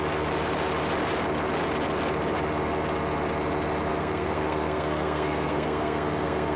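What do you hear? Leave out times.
Engine and propeller of an ultralight powered aircraft running steadily in flight, heard from on board, with a dense, even drone.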